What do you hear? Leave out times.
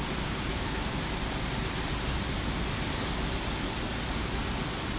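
Steady high-pitched drone of insects in the forest canopy.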